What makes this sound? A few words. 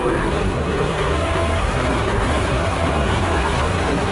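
train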